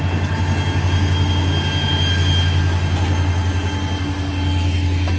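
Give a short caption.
CSX diesel locomotive passing slowly and close by, its engine giving a loud, steady low drone. Thin, steady high-pitched tones sit above the drone throughout.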